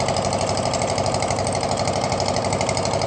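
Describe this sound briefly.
A small engine running steadily.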